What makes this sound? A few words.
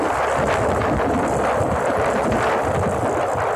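motorcycle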